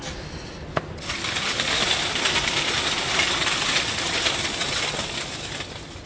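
Two short clicks, then a few seconds of dense, high crackling rustle that fades out near the end.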